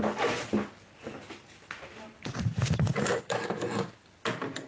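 Handling noise from objects being picked up and moved close to the phone's microphone: irregular rustling, clicks and light knocks, busiest in a cluster about halfway through.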